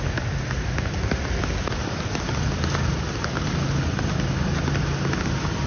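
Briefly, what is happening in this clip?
Steady rain falling, with many small drop ticks over a continuous hiss and a low rumble underneath.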